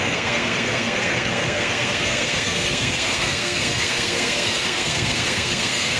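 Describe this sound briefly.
Paper bag factory machinery running.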